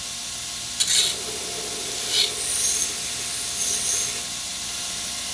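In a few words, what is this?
belt grinder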